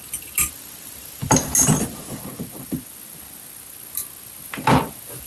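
Scattered small clicks and taps of fly-tying at the vise: thread wrapped on the hook from a ceramic-tube bobbin and fly-tying scissors snipping the thread's tag end. The sharpest, loudest click comes about four and a half seconds in.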